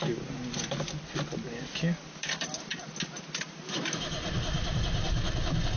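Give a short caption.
A few small clicks and knocks.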